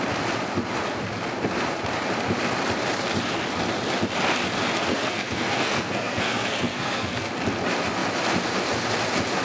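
Heavy thunderstorm rain pouring down, a steady dense hiss with gusts of wind.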